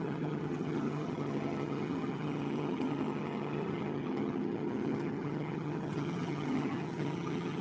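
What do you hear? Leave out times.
Mercedes-Benz Unimog truck's engine running under way, a steady loud drone whose pitch dips and rises a little several times as the revs change.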